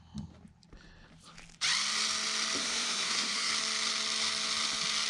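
Small cordless electric screwdriver running, backing a top-cover screw out of a Solex carburetor. It gives a short blip at the start, then runs with a steady whir from about one and a half seconds in for some three and a half seconds and stops near the end.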